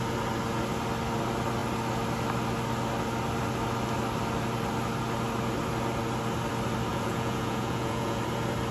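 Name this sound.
appliance hum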